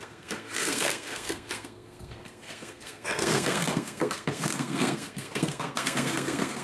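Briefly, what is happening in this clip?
Cardboard shipping box being opened by hand: a few scattered taps and scrapes.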